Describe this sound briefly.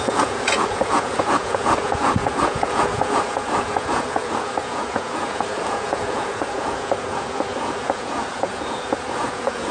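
Honeybees buzzing around an open hive box and nuc, a steady hum with single bees droning past close by every so often, and scattered faint clicks.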